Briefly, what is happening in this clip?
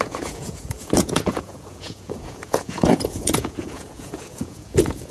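Silicone and plastic fidget toys shuffled and piled by hand in a storage bin: irregular soft knocks, taps and rustles.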